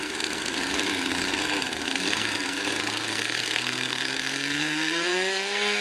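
ASP 52 glow engine of a radio-controlled model plane running as the throttle is opened for take-off. Its pitch climbs smoothly from about three and a half seconds in and then holds high.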